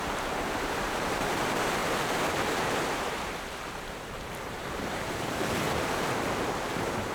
芹壁村, Beigan Township - At the beach
Sound of the waves, At the beach
Zoom H6 +Rode NT4